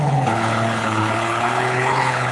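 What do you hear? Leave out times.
Off-road 4x4's engine working under throttle, its pitch swinging up and down.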